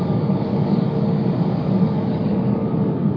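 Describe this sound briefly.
Steady cabin noise inside an Airbus A320 on descent toward landing: a loud, even low rumble of the engines and the air rushing past the fuselage, with faint steady engine tones above it.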